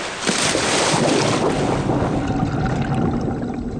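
A scuba diver's splash into the sea from the side of a boat, water churning for a second or two, then the sound turns muffled and underwater with a low steady hum.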